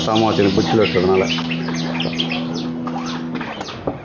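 A man's voice speaking for about the first second and a half, then a low steady hum for about two seconds. Small birds chirp in the background throughout.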